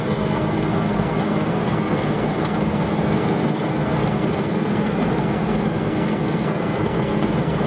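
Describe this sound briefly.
A small motorboat's engine running steadily as the boat moves under way, an even, unbroken drone.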